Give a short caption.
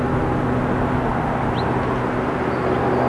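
Outdoor background ambience: a steady low rumble with a few short, high bird chirps scattered through it.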